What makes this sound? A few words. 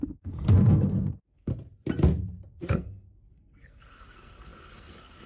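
water tap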